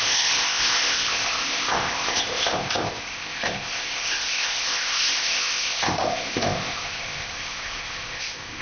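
Garlic and roasted chili paste sizzling in hot oil in an aluminium wok, stirred with a metal ladle that scrapes and knocks against the wok several times.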